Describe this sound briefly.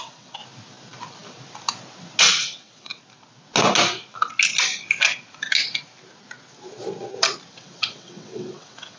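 Plastic housing tabs of a GE/Jasco Z-Wave wall switch clicking and snapping into place as the switch is pressed back together, with scattered handling clicks of the plastic and metal mounting strap.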